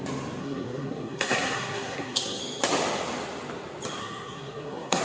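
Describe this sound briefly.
Badminton rally.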